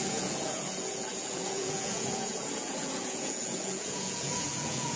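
Electric tattoo machine running steadily, a buzzing hum that fades in and out over a continuous whir.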